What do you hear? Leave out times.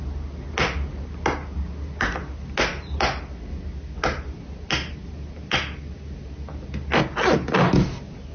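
Fingertip pressing the silicone bubbles of a pop-it fidget toy one after another.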